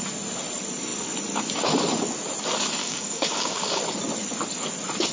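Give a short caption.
Oil palm fruit bunches knocking and thudding into a pickup truck bed as they are lifted in with a pole.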